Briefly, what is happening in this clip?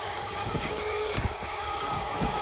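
Radio-controlled dump truck.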